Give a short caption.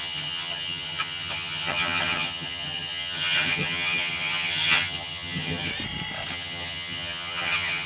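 Radio-controlled hydraulic model excavators working: a steady high whine from the hydraulic pump, with motor whines that rise and fall in pitch as the arm and bucket move, and a few sharp clicks.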